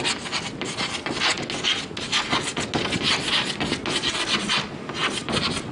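Chalk scratching on a chalkboard as a phrase is written out by hand, a quick run of short strokes with a brief lull about four and a half seconds in.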